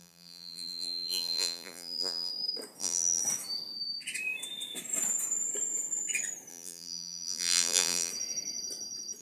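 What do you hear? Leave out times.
A domestic canary splashing and fluttering its wings in the water of a clip-on bird bath, in many short spells, while a canary sings.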